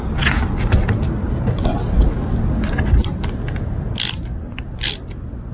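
Hand socket ratchet clicking as it backs out a bolt from an outboard's internal anode. Light pawl clicks run through, and in the last two seconds louder clicks come at an even pace, a little under one a second.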